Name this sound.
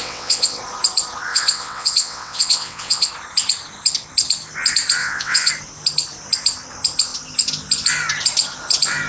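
squirrel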